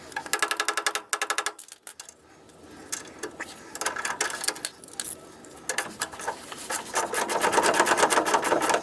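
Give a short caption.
Hand ratchet wrench clicking rapidly in long runs as it is worked on the leaf-spring U-bolt nuts at the front axle of a 1949 GMC truck.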